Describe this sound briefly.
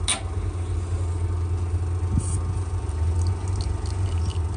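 Espresso machine running during a shot extraction: a steady low pump hum.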